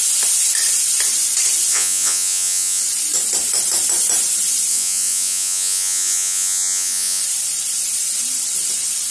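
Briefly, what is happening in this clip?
Chopped onions sizzling in hot mustard oil in a metal kadai while a steel ladle stirs them, clicking and scraping against the pan.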